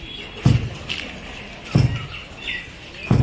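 A heavy wooden pestle thudding down into rice flour in a wooden mortar, three deep knocks at a slow, even pace of about one every 1.3 seconds: rice being hand-pounded into flour. Birds chirp faintly in the background.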